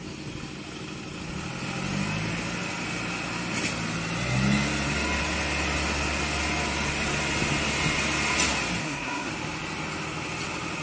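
Engine of a tracked rice-hauling machine running under load, revving up a couple of times in the first half, as it labours to get through deep mud.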